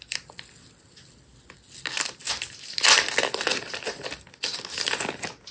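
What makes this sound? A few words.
plastic sleeve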